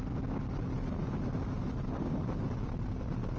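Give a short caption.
Honda CBR1000RR-R Fireblade's inline-four engine running with a steady note at highway cruising speed, mixed with heavy wind noise on the microphone.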